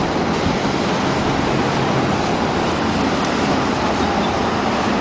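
Steady outdoor noise: wind rumbling on the microphone, mixed with road traffic.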